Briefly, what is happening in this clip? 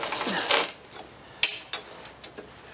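Metal wrench clicking and clinking against the spark plugs and cylinder head of a Model T engine as the plugs are loosened, in scattered, irregular clicks.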